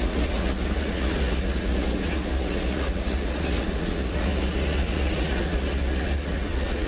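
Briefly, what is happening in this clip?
Diesel bus engine and road noise heard from inside the driver's cabin on the move: a steady low drone with rattling of the cabin.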